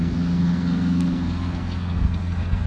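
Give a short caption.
A low, steady engine-like hum, like a motor idling nearby.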